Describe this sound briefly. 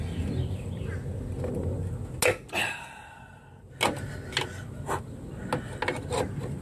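Short metallic clicks and clinks of needle-nose pliers against drum-brake shoes and springs as a brake spring is worked and hooked into place.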